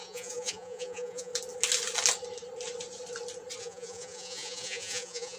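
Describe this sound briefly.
Hands handling tools and materials at a workbench: scattered clicks and rustles.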